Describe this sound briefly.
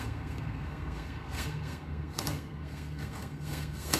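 A metal spatula and baking tray scraping and clicking against a wire oven rack as a pizza is slid off the tray onto the rack.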